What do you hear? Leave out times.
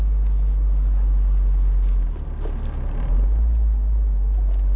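Mazda MX-5 roadster on the move, heard from inside the cabin.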